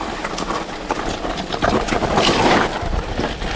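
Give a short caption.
Mountain bike rolling down a rocky trail: tyres crunching over loose stones and the bike rattling, with wind buffeting the microphone.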